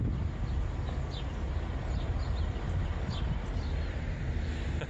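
Steady low rumble of highway traffic, with short high bird chirps now and then and two sharp clicks near the end.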